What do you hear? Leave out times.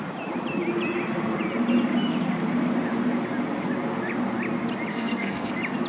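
Outdoor ambience: a steady background rush with birds chirping and calling on and off throughout.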